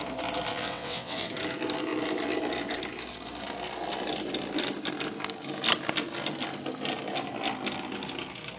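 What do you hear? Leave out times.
Small electric motor and gearing of a Faller Car System model bus whirring steadily as it drives.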